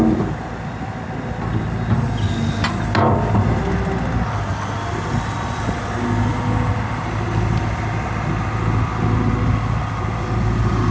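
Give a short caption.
Caterpillar M315D wheeled excavator's diesel engine running while the hydraulics work the boom and tiltrotator bucket, the engine note rising and easing with the load.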